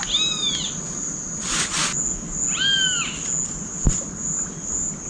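Steady high-pitched insect trill throughout, with two short arching calls about half a second and two and a half seconds in, a brief hissy splash-like burst about one and a half seconds in, and a single sharp click near the end.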